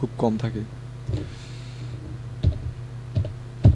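Computer keyboard keystrokes: four separate clicks spread over a few seconds, the loudest near the end.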